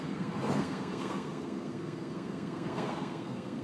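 Steady road noise inside a moving car's cabin: tyre and wind rush at driving speed.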